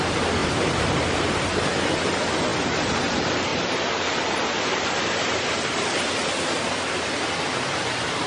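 Steady rushing of a waterfall pouring down artificial rockwork, a constant even hiss with no breaks.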